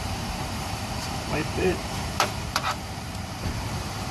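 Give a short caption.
Engine oil dipstick being handled while checking the oil level in a Honda Pilot: a few short, sharp metallic clicks and light taps as it is wiped and slid back into its tube.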